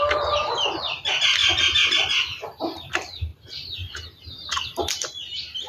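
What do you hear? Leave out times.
Chickens and small birds calling: a steady stream of short, high, falling chirps.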